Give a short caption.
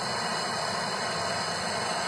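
Brazing torch flame hissing steadily while brazing a copper tube joint on a refrigerator's new filter drier.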